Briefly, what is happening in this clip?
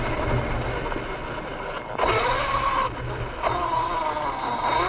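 RC off-road truck's motor whining as it drives, the pitch falling and rising again several times with the throttle, over the rumble and hiss of its tyres on the ground.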